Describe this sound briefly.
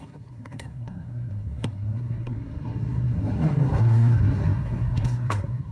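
A passing motor vehicle.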